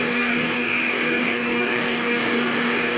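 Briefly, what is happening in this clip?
Countertop blender motor running steadily under load, blending chopped cucumber, ginger, lemon and basil with no added water.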